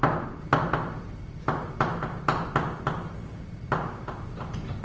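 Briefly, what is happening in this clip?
Chalk writing on a blackboard: a string of irregular sharp taps and short scratchy strokes in quick clusters with brief pauses between, as letters and a sketch are drawn.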